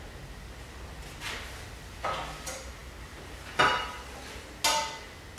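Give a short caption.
Metal bowls and pans clanking against one another as they are stacked and handled, about nine sharp, irregular clanks, some leaving a brief metallic ring.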